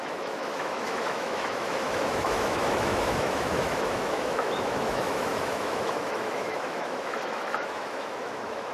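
Wind through a bamboo grove, the leaves rustling in a steady rushing hiss that swells to a gust about two and a half seconds in and eases off again.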